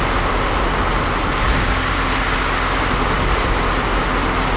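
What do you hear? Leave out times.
Steady jet airliner cabin noise: engine and airflow rushing with a faint steady hum underneath.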